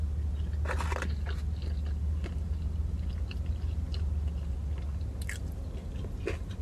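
A person chewing and biting food, with small wet clicks and a few brief soft crunches, over a steady low hum.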